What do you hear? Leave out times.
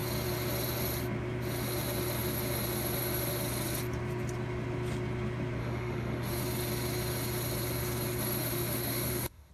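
Logan 10-inch metal lathe running with a steady motor and drive hum while a high-speed steel tool turns the outside of an aluminum workpiece.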